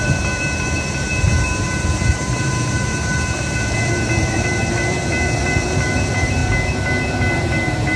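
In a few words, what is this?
crossing bell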